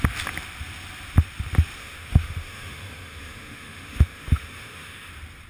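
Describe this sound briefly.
Snowboard sliding and turning through deep snow, a steady hiss, broken by frequent low thumps and knocks as the board bumps over the snow.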